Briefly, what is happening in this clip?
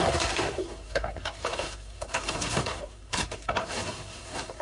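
Sacks, paper and household junk being pulled about and shifted by hand.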